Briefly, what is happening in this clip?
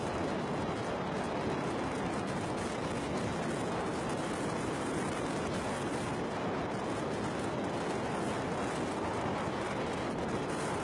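Steady rushing noise of wind and water, with no distinct crashes or tones, like wind on the microphone out on the water.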